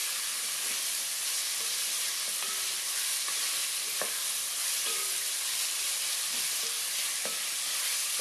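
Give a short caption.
Ground beef frying in sesame oil in a pot: a steady sizzle that grows slowly louder as the pan heats, with scattered clicks and pops.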